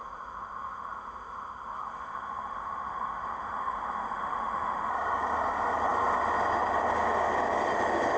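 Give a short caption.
A rail vehicle approaching along the tracks, growing steadily louder throughout, with a high, steady metallic squeal of steel wheels on the rails over a rumble.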